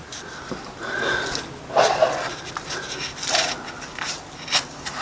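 Rustling, footsteps and a door being worked as a person goes out through a door, with short knocks scattered throughout and a sharp click about five seconds in.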